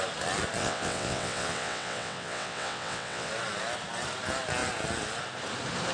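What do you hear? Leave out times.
Cars and motorcycles circling on the vertical wooden wall of a 'well of death' stunt drum, their engines running hard together in a loud, continuous din.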